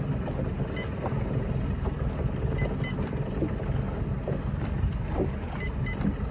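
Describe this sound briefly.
Steady low rumble of wind and water around a bass boat moving slowly at about two miles an hour.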